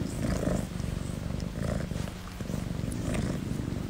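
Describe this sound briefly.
Domestic cat purring quietly, a low steady rumble, with faint small clicks of its tongue licking a hand.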